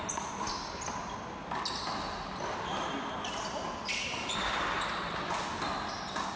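Rubber handball smacked by hand and hitting the wall during a rally, a few sharp smacks echoing in a large hall, with short high squeaks of sneakers on the court floor.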